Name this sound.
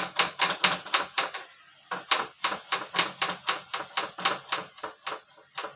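knife chopping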